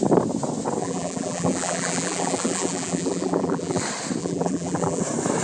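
Surf breaking and washing up the beach at the waterline, with wind buffeting the microphone.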